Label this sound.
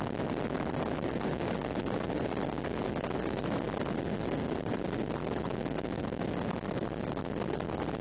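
car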